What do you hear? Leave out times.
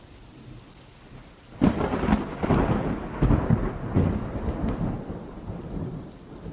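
Four thunderclaps in a thunderstorm, each a sudden crack that rolls into a long, low rumble.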